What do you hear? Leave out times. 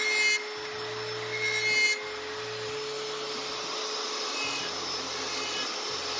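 Handheld electric die grinder running with a steady whine while its small burr bit grinds feather grooves into wood.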